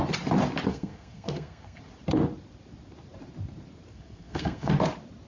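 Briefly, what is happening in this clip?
Kittens scrabbling on and bumping a cardboard shoe box, with irregular cardboard knocks and scrapes as the box shifts on the floor.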